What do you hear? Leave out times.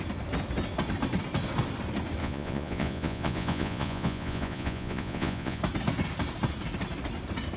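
Wheeling & Lake Erie freight train rolling past steadily, its steel wheels clicking over the rail joints under a continuous low rumble.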